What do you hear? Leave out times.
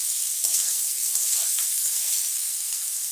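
Boiled kakrol (spiny gourd) pieces frying in oil in a karai, a steady sizzle, with a spatula scraping the pan a few times as they are turned.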